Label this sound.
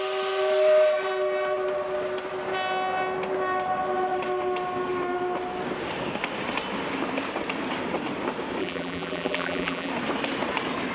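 steam train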